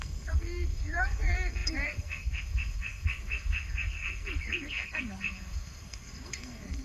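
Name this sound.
animal calls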